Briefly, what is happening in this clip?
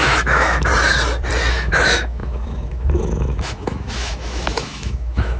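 Domestic cat purring steadily close to the microphone.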